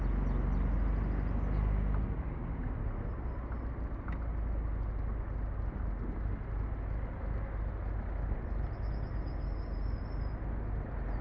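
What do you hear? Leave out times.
1967 MGB's 1.8-litre four-cylinder engine running steadily with traffic noise around it.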